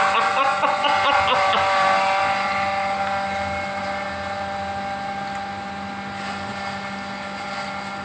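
A man laughing in quick, evenly repeated bursts for about the first two seconds. After that, a steady mechanical hum with several held tones that slowly fades.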